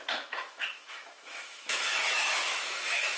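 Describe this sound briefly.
Wooden knocks and clicks as a board is set and clamped on a wooden workbench.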